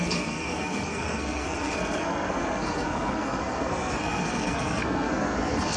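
Twin-turboprop airliner flying overhead: a steady engine and propeller drone. A thin high whine sits over it, dropping out about two seconds in and coming back about four seconds in.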